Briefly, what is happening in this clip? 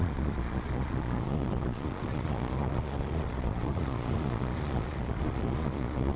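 Steady wind rush over the microphone of a motorcycle riding at highway speed, mixed with engine and tyre noise.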